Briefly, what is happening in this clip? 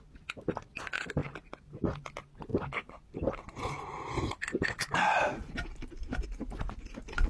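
Close-miked mukbang eating of a bowl of noodle soup.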